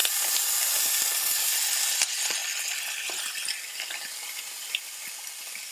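Raw ground beef (15% fat) sizzling as blocks of it are laid into a hot skillet on medium-high heat. There is a loud hiss with scattered crackles and pops, and the hiss fades steadily as the meat starts giving up its water.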